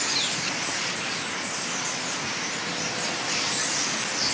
Auxerre, France - Turbulent birds before a storm [Auxerre]
Ville.Dans les arbres du parking, une masse d'oiseaux s'agitent, il fait lourd.
City.In the tree of the parking.A lot of birds become noisy.A storm is coming.
20 July